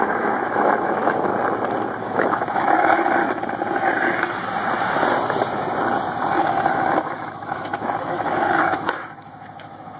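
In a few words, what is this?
road roller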